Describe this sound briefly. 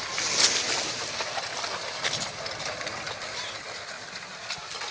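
Landslide of rain-saturated earth and debris sliding down a hillside: a steady rushing rumble, with a few sharp cracks.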